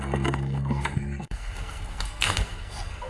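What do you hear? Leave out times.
Skateboard on asphalt.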